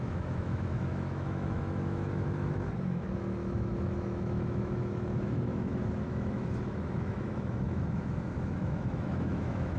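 Honda Astrea Grand's small single-cylinder four-stroke engine running steadily at cruising speed, under a rush of wind and road noise while riding.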